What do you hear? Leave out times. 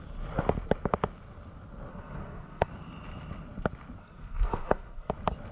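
Irregular sharp clicks and knocks from a spinning rod and reel being handled and jigged from a small boat, close to the microphone.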